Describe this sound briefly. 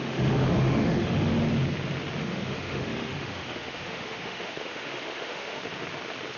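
Steady rain falling, a dense even hiss.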